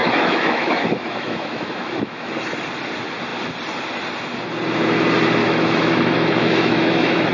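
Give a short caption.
Self-service petrol pump dispensing fuel: a steady rushing noise of fuel flowing.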